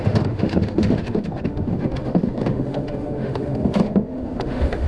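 Fishing rods and tackle being handled on a plastic kayak: a run of irregular clicks and knocks, with a steady low hum underneath.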